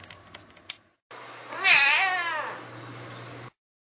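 A domestic cat gives one meow about a second long, its pitch wavering up and down before falling away.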